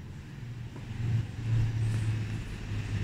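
Low rumble of a passing road vehicle, swelling through the middle and easing off near the end.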